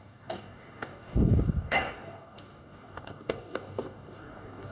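A stainless-steel snack box and utensils being handled on a wooden cutting board: a few sharp clinks and knocks, with one duller, louder thump about one and a half seconds in.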